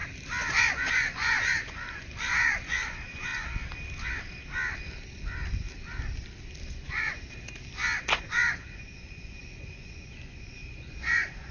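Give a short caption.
Birds calling over and over in runs of short calls.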